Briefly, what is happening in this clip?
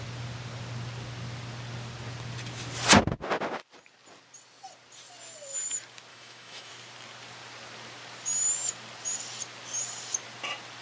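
A dog whining faintly in short, high-pitched whimpers.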